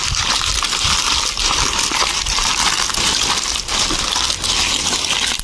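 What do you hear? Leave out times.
Dry, dead banana leaves hanging on the plant rustling and crinkling continuously, a dense papery crackle of many small clicks.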